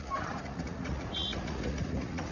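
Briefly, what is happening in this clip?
Cars passing close by on a road, heard from a slow-rolling motorcycle.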